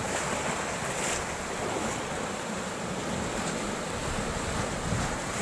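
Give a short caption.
Big waves breaking and washing over shore rocks: a steady rush of foaming surf, with wind rumbling on the microphone.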